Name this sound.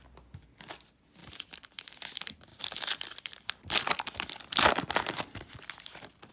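foil wrapper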